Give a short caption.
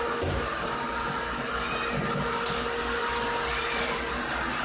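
Steady whirring of a motor-driven fan with a low hum.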